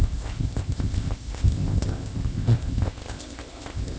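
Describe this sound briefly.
Footsteps of someone walking on a hard path, a run of short clicks over a low steady rumble on the microphone.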